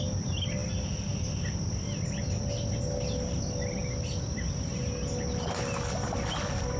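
Lakeside ambience: a steady high insect buzz, scattered bird chirps and a low rumble. About five and a half seconds in there is a short cluster of sharp clicks.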